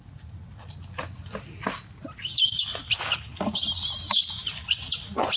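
Baby macaque screaming in distress as an adult monkey goes for it: shrill squeals that rise and fall, repeated again and again, starting about half a second in and getting louder.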